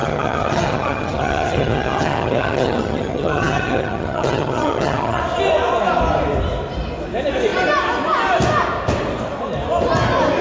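Spectators' voices calling out ringside during an amateur boxing bout, echoing in a large hall, with several thuds from the ring.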